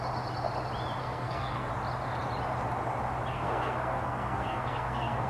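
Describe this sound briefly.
Many short, high bird chirps and calls scattered throughout over a steady background hiss and low hum.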